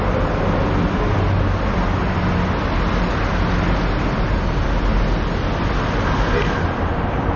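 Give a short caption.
Steady road traffic: vehicle engines running and tyres on the road.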